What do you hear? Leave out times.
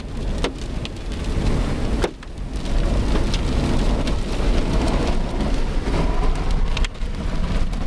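Heavy rain hitting a car, heard from inside the cabin.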